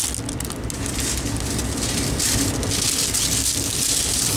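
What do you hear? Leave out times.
Plastic wrap and packing paper crinkling and rustling in close handling, in uneven surges, as ceiling fan blades are packed into a cardboard box. A steady low hum runs underneath.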